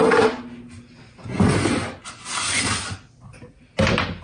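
Kitchen things being handled on a counter: a sharp knock with a brief metallic ring at the start, two stretches of rustling and scraping, then another sharp knock about four seconds in.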